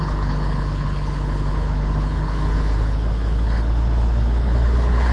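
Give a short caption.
Volvo FH 380 truck's diesel engine running steadily, heard from inside the cab while driving.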